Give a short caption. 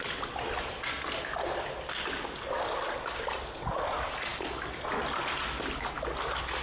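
Footsteps wading through shallow water in boots, splashing with each step at a walking pace.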